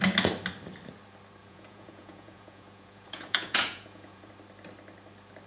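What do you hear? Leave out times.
Philips AG4116 automatic record changer cycling between 7-inch singles.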